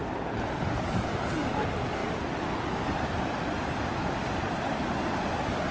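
Whitewater rushing steadily through a concrete artificial slalom channel, a constant dense hiss and roar of churning rapids.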